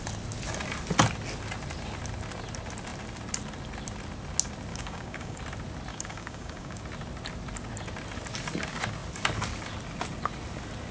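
Scattered small clicks and crackles, irregular and sparse, from the fursuit's fur and sticky, ice-cream-covered muzzle brushing against the camera, over a faint steady background.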